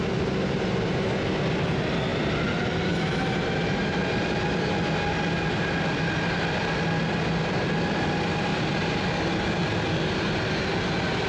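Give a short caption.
Embraer ERJ-145's two rear-mounted Rolls-Royce AE 3007 turbofans whining at taxi power.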